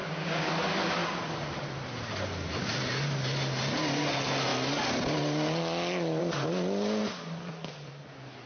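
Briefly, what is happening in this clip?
Rally car engines at full throttle on a gravel stage, the pitch climbing through the revs and dropping back again and again as the drivers change gear and lift off, with gravel and dust hissing under the tyres.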